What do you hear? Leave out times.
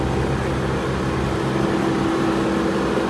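Steady low mechanical hum made of several held tones, growing gradually louder.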